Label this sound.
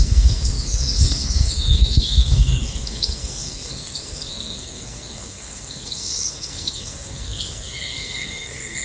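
wind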